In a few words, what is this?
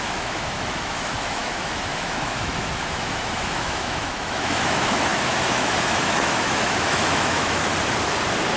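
stream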